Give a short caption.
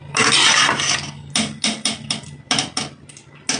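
Serving spoon scraping and clinking against a pan and a glass bowl as thick okra curry is ladled across, in a string of short, irregular scrapes and taps.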